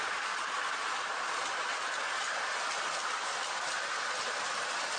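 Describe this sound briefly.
O-scale tinplate electric model train running on metal track: a steady clatter of wheels on the rails with a dense run of fine ticks.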